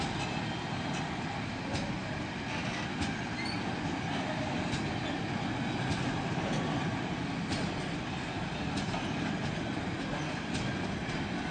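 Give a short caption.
A freight train's sliding-wall covered wagons rolling past close by, their steel wheels clattering over the rails with many sharp clicks. The sound fades as the train draws away.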